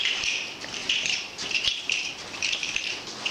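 Irregular rustling and crackling, a soft burst every half second or so.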